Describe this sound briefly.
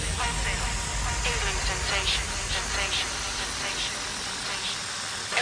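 Breakdown in a hard-techno DJ mix.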